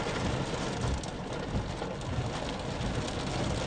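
Wind-driven rain pelting a vehicle's windshield and body, a steady rushing noise heard from inside the cab.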